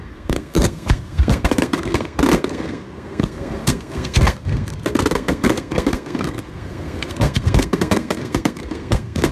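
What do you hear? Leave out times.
Fireworks display.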